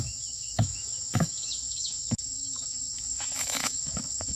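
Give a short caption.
Steady chorus of insects, an even high buzzing, with sharp clicks and knocks scattered through it, a few of them louder than the rest.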